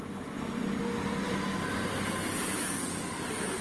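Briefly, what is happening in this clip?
CrossCountry Voyager diesel multiple unit running past on the main line.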